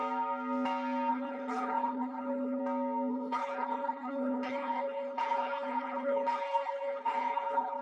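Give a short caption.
An old American bell on a straight yoke with a wheel, swung and rung with a flying clapper.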